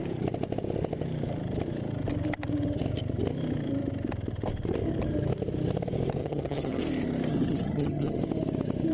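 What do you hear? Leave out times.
Trials motorcycle engine revving up and down over and over, heard close up from a camera mounted on the bike, with a few sharp clattering knocks.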